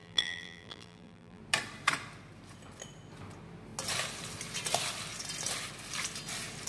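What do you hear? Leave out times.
A metal spoon clinking against a stainless steel bowl several times, each clink ringing briefly.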